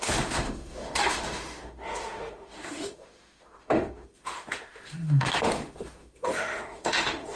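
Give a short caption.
Eating and drinking sounds at a table.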